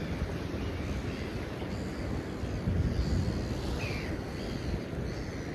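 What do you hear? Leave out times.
Surf breaking and washing on a sandy beach, a steady rushing wash that swells a few times, with wind buffeting the microphone as a low rumble.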